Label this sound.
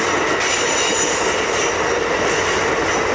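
passenger train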